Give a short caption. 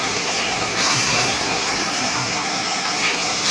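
Automatic packaging machine running.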